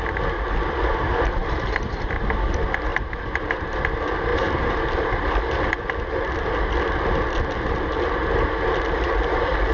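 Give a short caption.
Wind rushing over a bike-mounted GoPro's microphone at about 37 km/h, with tyre and road noise from a road bike beneath it. The rush is loud and steady, with a few brief dips.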